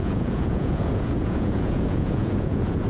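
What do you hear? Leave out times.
Steady road noise of a car driving at speed: tyre rumble and wind, low and even, without changes.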